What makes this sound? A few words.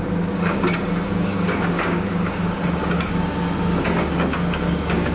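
machine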